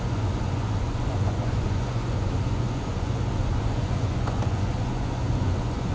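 An engine idling: a steady low hum under an even background hiss.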